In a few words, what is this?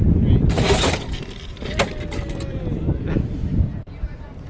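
power tool motor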